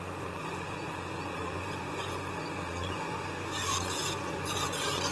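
Diesel engine of heavy earthmoving machinery running steadily with a low hum. Two short high rasping or hissing bursts come about three and a half and four and a half seconds in.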